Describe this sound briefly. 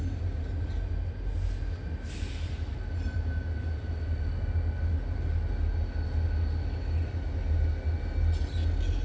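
EMD diesel locomotives in a multi-unit lash-up run past with a heavy, steady low engine rumble. A thin, steady high whine sits above the rumble, and a few brief clicks and clanks come through.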